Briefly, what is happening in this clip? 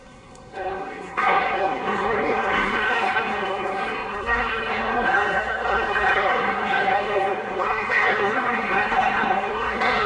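Church bells of St. James Church ringing, struck over and over.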